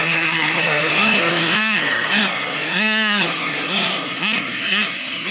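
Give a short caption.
Small nitro RC car engine running at a steady high pitch.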